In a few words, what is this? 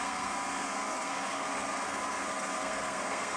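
machinery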